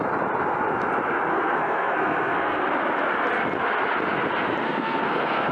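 Aermacchi MB-339 jet trainers of an aerobatic formation flying past: a steady rush of jet-engine noise that swells slightly about three and a half seconds in.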